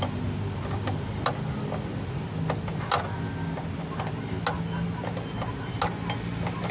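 A steel wrench clinking on a bolt as it is turned and refitted a bit at a time: five sharp metal clicks about a second and a half apart, with fainter ticks between. A low hum runs underneath.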